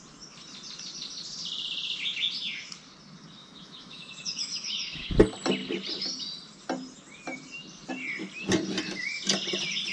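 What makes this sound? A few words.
bird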